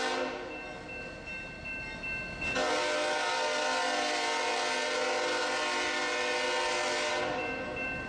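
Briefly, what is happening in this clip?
Freight train passing close by: a Union Pacific locomotive, a Ferromex locomotive and autorack cars rumbling along street-running track. The lead locomotive's horn sounds several short blasts.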